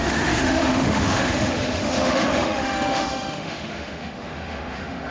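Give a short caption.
Jet airliner climbing out just after takeoff.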